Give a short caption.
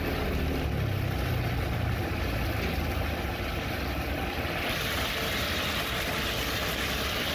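Chicken and ginger stir-fry sauce simmering and sizzling in a wok.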